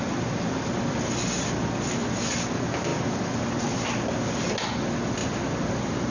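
Steady hum and hiss of restaurant kitchen machinery, with a sharp click a little under five seconds in.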